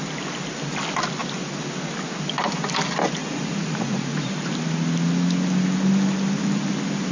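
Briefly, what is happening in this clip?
Fishing gear handled aboard a kayak: a few scattered knocks.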